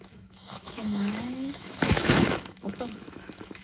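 Plastic grocery packaging rustling and crinkling as the items in the basket are handled, loudest in one burst about two seconds in. A short voice sound comes about a second in.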